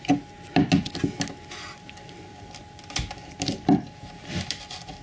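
Scattered sharp clicks, taps and light scrapes of a flat-bladed tool worked under the edge of a model railway platform to prise it up. The platform stays stuck, held by glue around its edges.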